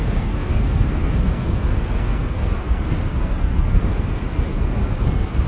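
Strong 25-knot wind buffeting the microphone: a steady low rush with no other clear sound.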